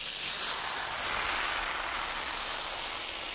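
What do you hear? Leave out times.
Wide hook-and-loop (Velcro) strip being slowly peeled off a large Velcro pad, a crunchy ripping.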